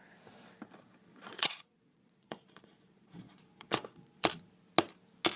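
Small plastic toy figurine handled and tapped on a hard shelf: a series of short, sharp clicks and knocks at uneven intervals, louder ones a little under one and a half seconds in and again about halfway through.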